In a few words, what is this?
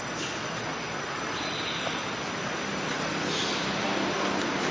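insect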